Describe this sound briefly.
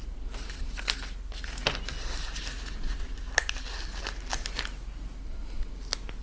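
Foam adhesive squares being peeled off their roll, a crinkly tearing rustle, with paper pieces sliding and light clicks on the table.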